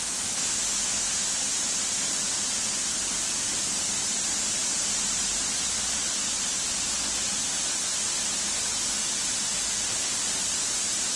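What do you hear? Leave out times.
Sawmill saw, driven by a large electric motor, running and cutting timber on the log carriage: a loud, steady noise with a strong high hiss.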